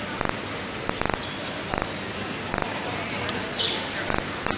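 Sharp clicks, some single and some in quick clusters of two to four, at irregular intervals over a steady background hiss.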